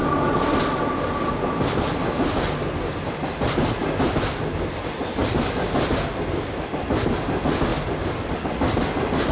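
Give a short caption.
Passenger coaches of a non-stop train running through the station at speed: a loud rush of wheel and rail noise with repeated clickety-clack as the wheels cross rail joints.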